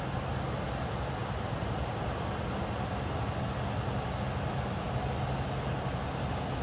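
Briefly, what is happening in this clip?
Bizon Rekord Z058 combine harvester working in standing grain: its diesel engine and threshing machinery make a loud, steady drone under load.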